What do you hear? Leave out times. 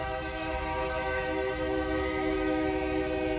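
Union Pacific GP60 locomotive's Nathan K3HA five-chime air horn blowing one long steady chord as the train reaches a grade crossing, over the low rumble of the train.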